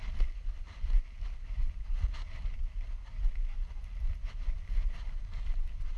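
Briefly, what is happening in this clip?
Wind buffeting the mic of a GoPro strapped to a dog's back, a gusty low rumble that swells and fades, with faint irregular clicks and knocks as the dog moves.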